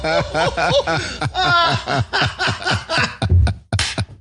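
Male laughter: a quick run of chuckles, about four or five a second, that tails off and breaks up near the end.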